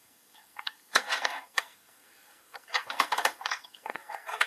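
Hobby knife blade cutting and scraping through packing tape on a cardboard box backing, in three short runs of scratchy clicks: about a second in, around three seconds, and near the end.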